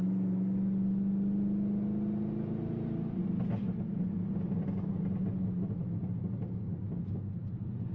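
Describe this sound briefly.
Chevrolet Corvette C5's V8 through a Corsa exhaust, accelerating under way.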